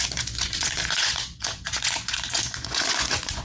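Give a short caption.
Plastic shrink-wrap and foil trading-card pack wrappers crinkling and tearing as a card box is unwrapped and a pack is ripped open, with a few light knocks.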